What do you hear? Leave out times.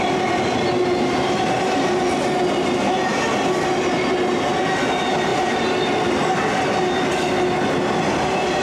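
A long string of autorack freight cars rolls past close by: a loud, steady rumble and clatter of steel wheels on rail, with a steady whining tone running over it.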